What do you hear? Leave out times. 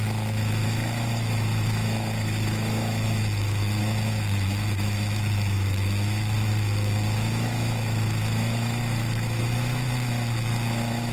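600 cc racing motorcycle's engine running hard at a steady high note.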